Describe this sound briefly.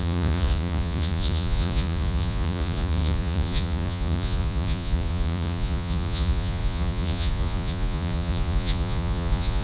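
Wood campfire of dead sticks and branches burning, with irregular sharp crackles and pops over a low steady rumble.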